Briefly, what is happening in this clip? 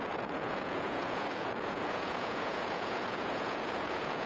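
Steady, loud wind rush buffeting the microphone of a motorcycle-mounted camera while riding, drowning out the engine and tyres.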